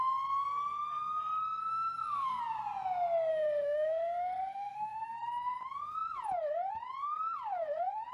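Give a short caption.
Hungarian police car siren sounding: a loud slow wail that rises, falls and rises again.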